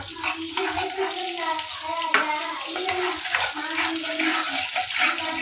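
Butter and oil sizzling in a non-stick kadhai while a steel spatula stirs and scrapes around the pan, with scattered clicks of the spatula on the pan. A voice can be heard in the background.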